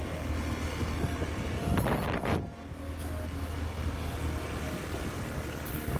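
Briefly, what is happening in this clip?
Quad bike (ATV) engine running steadily while being ridden over sand.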